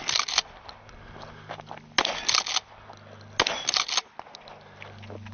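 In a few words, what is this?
shotgun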